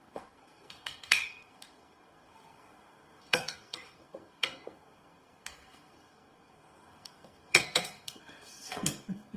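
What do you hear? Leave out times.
Metal serving spoons clinking and scraping against a serving bowl and plates as chicken in sauce is dished out: irregular clinks in clusters.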